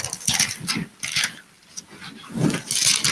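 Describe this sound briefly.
Pages of a Bible being turned at a pulpit.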